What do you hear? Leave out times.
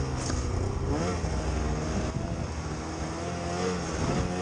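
Snowmobile engine running as the sled is ridden through snow, its pitch rising and falling with the throttle.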